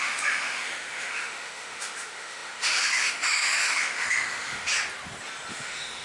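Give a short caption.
A flock of crows calling and cawing overhead.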